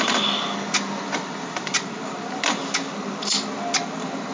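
Small hard plastic clicks and taps at an irregular pace, about a dozen, as hands squeeze a small glue tube and press it against plastic toy gun parts. The loudest clicks come a little over halfway through.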